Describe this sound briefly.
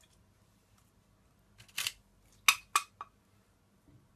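Kitchenware clinking.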